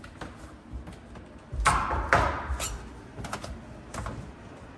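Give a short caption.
Footsteps going down a flight of indoor stairs: irregular knocks and taps.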